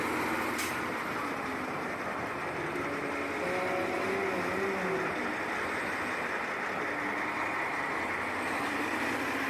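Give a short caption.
Caterpillar 988F wheel loader's V8 diesel engine running hard close by, revving up and down as the machine works. A faint high whine rises and falls over it.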